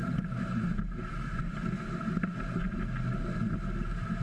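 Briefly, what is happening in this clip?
Water rushing and splashing along the hulls of a small trimaran under sail, with wind buffeting the microphone.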